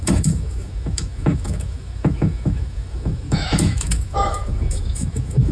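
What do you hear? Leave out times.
Aluminum foil shield being peeled and unwrapped from the twisted pairs of a Cat8 cable: faint, irregular crinkling and small clicks.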